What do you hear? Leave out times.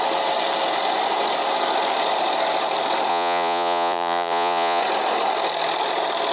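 John Deere 5045D tractor's three-cylinder diesel engine running steadily under load as the cage-wheeled tractor works through wet paddy mud.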